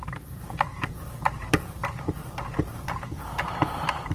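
Irregular light clicks and taps of the plastic parts of a Work Sharp Precision Adjust guided knife sharpener being handled as its rod-mounted abrasive is brought to the clamped blade, with faint scraping in between.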